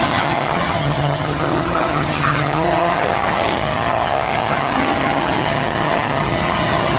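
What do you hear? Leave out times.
Subaru Impreza GC8 competition car's flat-four engine revving hard up and down over and over as it is driven flat out through tight turns, with tyres squealing and skidding on tarmac.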